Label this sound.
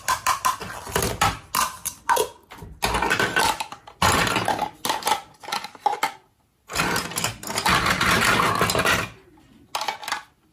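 plastic toys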